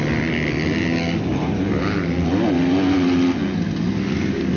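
Motocross motorcycles racing on a dirt track, their engines revving up and down in pitch several times as the riders work the throttle.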